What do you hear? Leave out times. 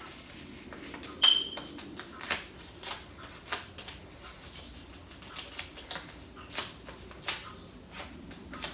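A small paper slip being folded and rolled by hand: a run of soft paper crinkles and ticks.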